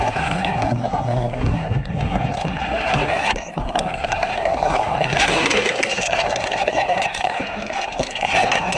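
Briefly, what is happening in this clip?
Bottlenose dolphins heard underwater.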